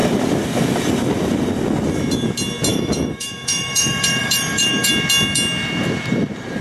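Rumble and rail noise of the Rocky Mountaineer's passenger cars rolling past, dropping sharply about three seconds in as the last car clears. A level-crossing signal bell rings in rapid strikes, about four a second, from about two seconds in until near the end.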